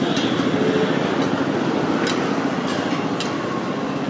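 Steady street traffic noise, with about five sharp metal clinks spread through it.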